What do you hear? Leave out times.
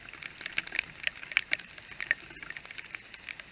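Heavy rain pattering, with drops striking close to the microphone in many sharp, irregular ticks over a steady hiss.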